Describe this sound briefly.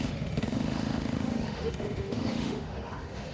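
Voices of people talking over a motor vehicle engine that runs with a steady low hum. The engine grows louder in several short stretches.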